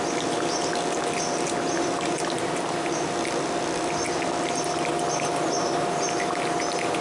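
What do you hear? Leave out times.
Cat eating wet food from a plate: small wet chewing and smacking clicks, coming irregularly. A faint steady hum runs underneath.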